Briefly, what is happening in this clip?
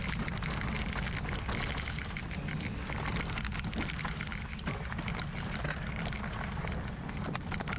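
Ibis Ripmo V2 mountain bike ridden fast down a rough, steep dirt trail. Wind rushes over the microphone in a constant low rumble, over a steady rattle and clatter from the tires, chain and suspension hitting rocks and roots.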